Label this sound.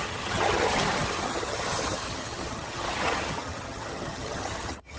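sea waves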